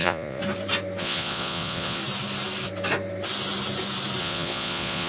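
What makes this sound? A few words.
welding arc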